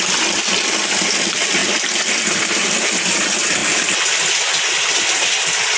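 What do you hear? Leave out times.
Water gushing and splashing steadily from a DIY pond filter box made from an old refrigerator, churning through its filter tray and pouring out of three PVC outlet pipes into the pond below.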